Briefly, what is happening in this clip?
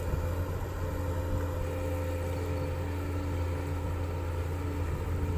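Komatsu PC 200 excavator's diesel engine running steadily under load while it clears scrub.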